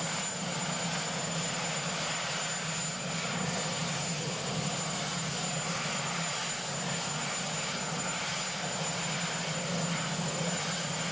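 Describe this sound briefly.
Marine One, a Sikorsky VH-3D Sea King helicopter, running on the ground before lift-off: a steady engine and rotor noise with a constant high turbine whine over it.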